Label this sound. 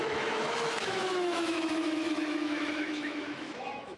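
race car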